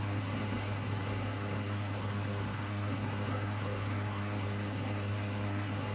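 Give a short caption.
Hoover Dynamic Next front-loading washing machine in its loud final spin: the drum turns at speed with a steady deep hum and a steady whine over it.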